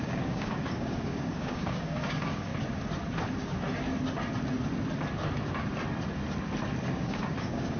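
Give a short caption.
A train running with a steady rumble and its wheels clicking over rail joints.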